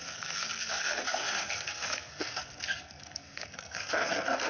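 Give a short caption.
Clear plastic wrapping film crinkling and crackling as it is handled and pulled off a motorcycle crash bar.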